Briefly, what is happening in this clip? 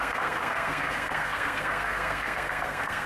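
Applause.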